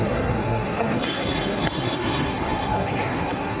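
Busy kerbside traffic noise with voices in the background. A vehicle horn sounds steadily for about two seconds, starting about a second in, with a sharp click partway through.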